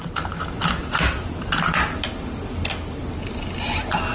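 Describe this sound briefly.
Plastic mechanism of a MiniDV camcorder: a quick series of sharp clicks.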